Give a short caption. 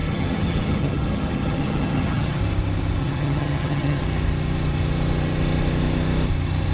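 Ducati Monster 900's air-cooled V-twin engine running under way on a mountain climb.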